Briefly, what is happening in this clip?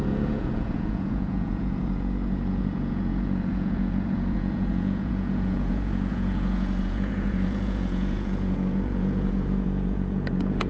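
Honda CBR600RR's inline-four engine running at a steady, unchanging speed.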